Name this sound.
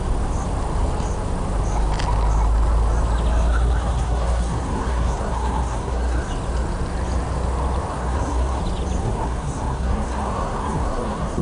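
insect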